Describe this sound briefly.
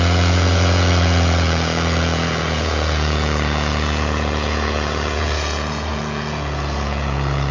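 New Holland tractor's diesel engine running hard while pulling a disc harrow through dry soil.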